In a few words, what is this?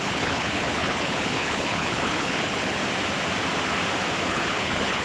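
rain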